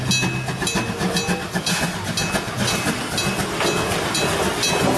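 Steam locomotive dressed as Thomas the Tank Engine running along the track with its coaches: wheels clacking over rail joints under a steady steam hiss, with a repeated high ringing from the lit level crossing.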